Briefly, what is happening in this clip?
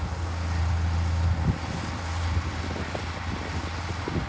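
Komatsu D53P crawler bulldozer's diesel engine running steadily under load as it pushes a heap of dirt and rocks with its blade, with scattered knocks from rocks and the steel tracks.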